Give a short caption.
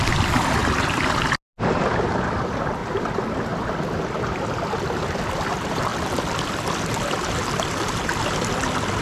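Small creek flowing steadily, a continuous rushing of water.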